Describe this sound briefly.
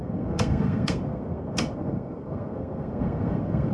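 A hammer driving roofing nails into iron roof sheets.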